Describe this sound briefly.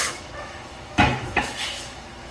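Glass pot lid with a metal rim and a pot being set into a black wire pan rack: a few separate clinks and knocks.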